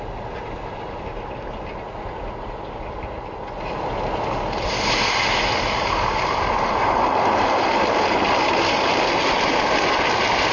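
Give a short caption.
Hot cooking oil in an overfilled propane turkey fryer erupting as a frozen turkey is lowered in.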